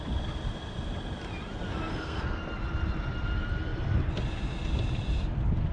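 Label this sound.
boat motor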